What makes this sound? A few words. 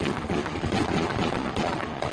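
fireworks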